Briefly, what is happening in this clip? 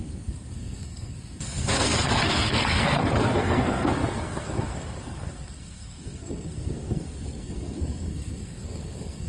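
Two loud thunderclaps.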